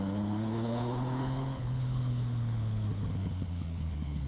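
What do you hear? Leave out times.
Yamaha MT-09's three-cylinder engine through an Akrapovic exhaust, pulling hard as the bike accelerates out of hairpin bends.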